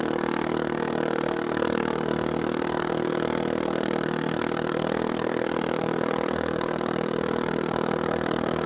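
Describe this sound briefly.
Husqvarna 701 Supermoto's single-cylinder engine, fitted with a Wings aftermarket exhaust, running under way at road speed.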